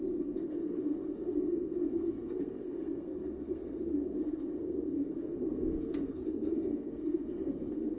Pigeons, R.Delbekestraat Zoersel, KLANKLANDSCHAP#3 (BAS)
Zoersel, Belgium